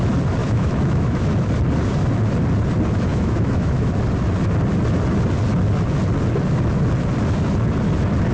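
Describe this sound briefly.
Popocatépetl's explosive eruption heard as a loud, deep, steady rumble that never lets up while the ash column rises.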